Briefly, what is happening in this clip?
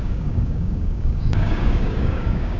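SUV engines running hard as the 4x4s climb a loose sand dune.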